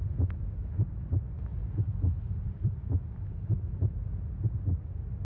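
Regular, heartbeat-like low thumps, a little over two a second and loosely paired, over a constant low drone.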